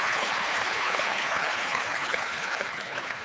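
Large audience applauding, the clapping slowly dying down toward the end.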